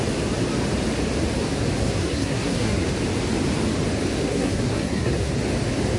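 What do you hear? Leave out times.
Mountain stream rushing over boulders in a cascade: a loud, steady roar of white water.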